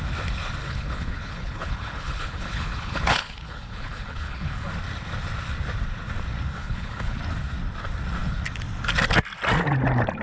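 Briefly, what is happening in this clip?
Wind buffeting the camera microphone over water rushing and spraying under a rider being towed at speed behind a boat.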